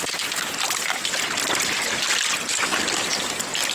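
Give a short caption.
Water lapping and splashing against a kayak, a steady run of small irregular splashes and trickles.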